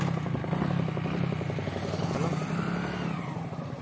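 Motorcycle engine running steadily at a cruise with a fast, even pulse, heard from on the bike while riding, with wind rushing over the microphone.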